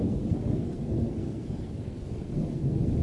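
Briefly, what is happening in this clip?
Distant thunder: a low rolling rumble that swells and eases in waves.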